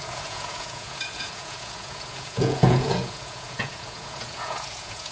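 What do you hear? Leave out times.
Wet yellow noodles sizzling in a hot wok of oil, a steady frying hiss.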